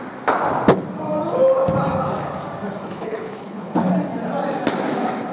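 Sharp, echoing knocks of a hard cricket ball being struck by the bat and hitting hard surfaces in a large hall, two close together about half a second in and two more in the second half, with voices talking in the background.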